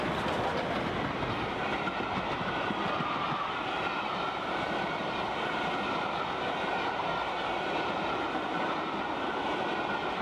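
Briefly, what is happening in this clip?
A steam-hauled train of passenger coaches rolling past close by at speed: a steady rail roar with wheel clatter and a faint high ring.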